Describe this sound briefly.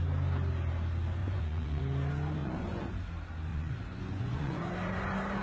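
Car engine revving under load as an Audi A4 Quattro tows a stuck BMW out of deep snow.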